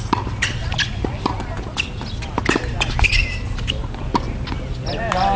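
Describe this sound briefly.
Tennis ball being hit back and forth on an outdoor hard court: an irregular run of sharp pops from racket strings striking the ball and the ball bouncing on the court surface.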